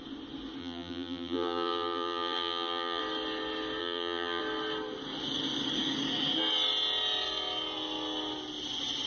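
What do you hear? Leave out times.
Norfolk Southern freight locomotive's air horn blowing long blasts of a steady chord for a grade crossing.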